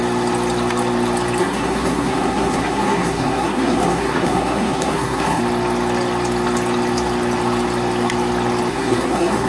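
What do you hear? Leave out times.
Saltwater aquarium pump humming steadily under a constant trickle and rush of circulating water, with a couple of faint clicks.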